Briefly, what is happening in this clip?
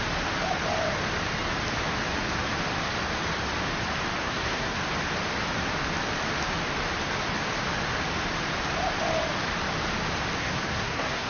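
Steady rain falling, an even hiss, with a few faint short plinks scattered through it.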